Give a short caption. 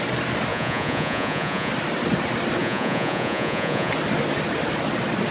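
Steady outdoor hiss of wind and distant surf, even throughout, with no distinct sounds standing out.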